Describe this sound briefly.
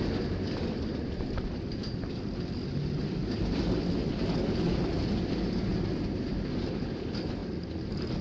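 Incredible Hulk steel roller coaster train running along its track, a steady rumble with wind rushing over the microphone.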